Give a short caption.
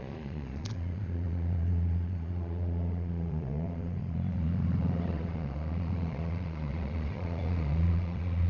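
Twin-engine jet airliner flying overhead.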